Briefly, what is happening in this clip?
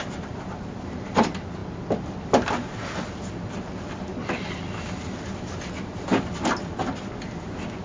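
Scattered knocks and clicks of the TRS-80 Model 4D's plastic case cover being handled and worked loose by gloved hands, over a faint steady hum.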